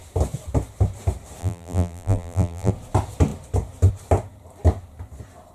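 A small child's footsteps running and stomping on the floor: quick, regular thumps, about four a second, that stop a little before the end.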